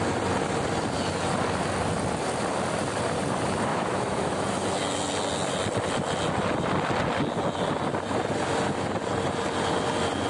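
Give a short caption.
Motorcycle underway at a steady speed: wind rushing over the rider-facing microphone with the engine running steadily underneath.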